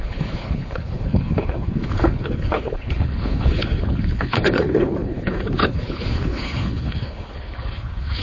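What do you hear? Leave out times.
Sea water sloshing and splashing around a camera held at the surface beside a kayak, with wind buffeting the microphone and many short splashes and knocks throughout.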